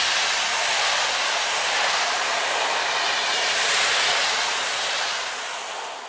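Passenger coaches of a train rolling past on the rails: steady wheel-on-rail noise that fades out near the end as the last coach goes by.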